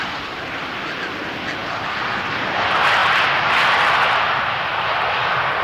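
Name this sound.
jet airliner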